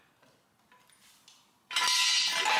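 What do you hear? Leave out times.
Steel jack stands being handled and set down.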